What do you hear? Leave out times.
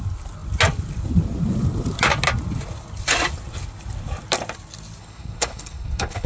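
Wood being struck.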